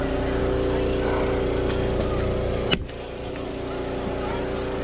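A steady motor-like drone of several held tones. A sharp click a little past two and a half seconds in is followed by the drone running on slightly quieter.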